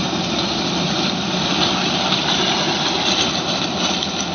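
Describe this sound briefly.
Sugarcane harvester cutting cane and loading a ten-wheel truck driving alongside: a steady diesel engine drone under a rushing noise of chopped cane blowing from the elevator spout.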